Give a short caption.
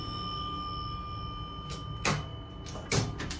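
Heights elevator's stainless-steel doors sliding shut.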